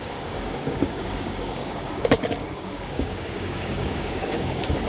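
A steady low rumble with a few short knocks and clicks, a double one a little past two seconds in.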